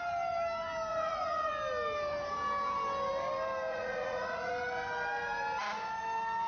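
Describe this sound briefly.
Several fire engine sirens wailing at once, overlapping and out of step, each rising and falling in pitch; some climb quickly and sink away slowly.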